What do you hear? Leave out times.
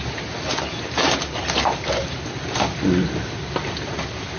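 A large katla fish's head being cut off on a boti blade: soft wet squelching of flesh and gills.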